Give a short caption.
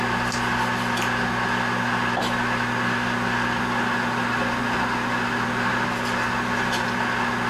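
A microwave oven running with a steady hum throughout. A few light knocks of a kitchen knife on a plastic cutting board as squid is cut.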